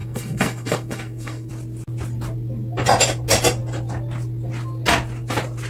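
Scattered knocks and clicks of items being handled in a kitchen, the sharpest about five seconds in, over a steady low hum.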